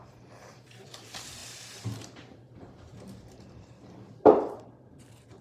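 Objects being handled on a tabletop: a scratchy rustle lasting about a second, then a sharp knock about four and a half seconds in, and two lighter knocks near the end.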